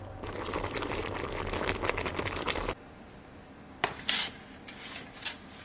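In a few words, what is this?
boiling water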